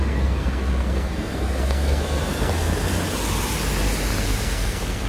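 Car tyres hissing on a wet road as a car passes, swelling about halfway through and then fading, over steady rain noise and a low rumble.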